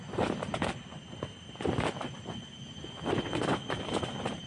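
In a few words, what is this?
rustling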